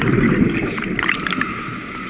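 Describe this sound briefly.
Scuba diver breathing through a regulator underwater.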